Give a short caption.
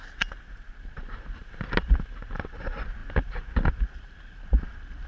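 Maxus 24 sailboat running downwind in a fresh breeze.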